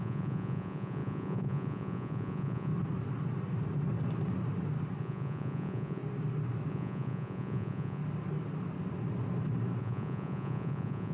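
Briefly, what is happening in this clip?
Car driving through a road tunnel, heard from inside the cabin: a steady low rumble of tyres and engine.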